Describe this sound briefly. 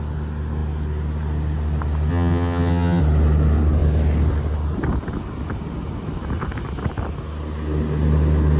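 Trane outdoor air-conditioning condensing units running.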